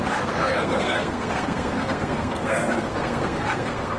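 Cabin noise inside a moving Mercedes-Benz 1521 intercity bus: steady engine and road noise with the cabin rattling, and a voice talking in the background.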